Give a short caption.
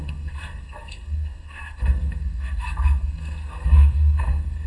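Wind buffeting the action camera's microphone aboard a small boat: a fluctuating low rumble with scattered knocks.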